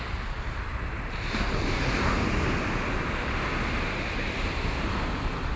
旗津海水浴場, Kaoshiung City - Walking on the beach
Walking on the beach, Sound of the waves, Hot weather, Tourist